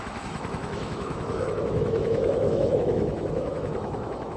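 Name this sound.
helicopter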